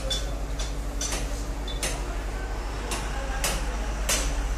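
Irregular sharp metal-on-metal clinks and clanks, about ten in five seconds: steel shuttering props and pipes being struck. A steady low hum runs underneath.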